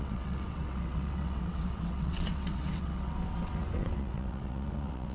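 Gloves rustling as they are pulled onto a large hand, with a couple of light clicks, over a steady low mechanical hum.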